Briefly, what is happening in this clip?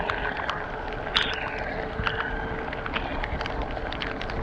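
Wind rushing over the microphone and a mountain bike's tyres hissing on a wet road during a fast descent.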